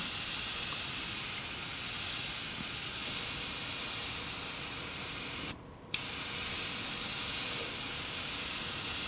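AK Basic Line 0.3 mm gravity-feed airbrush spraying paint: a steady hiss of air and paint through the nozzle. It cuts off for about half a second some six seconds in, then resumes.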